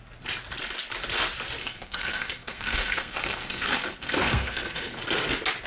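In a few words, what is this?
cellophane wrapper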